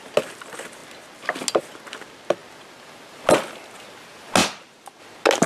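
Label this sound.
bush knife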